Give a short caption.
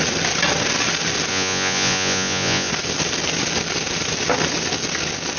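Tilapia fillets sizzling in hot lard in a cast iron skillet: a steady high hiss dotted with small crackles and pops, as the spice crust blackens.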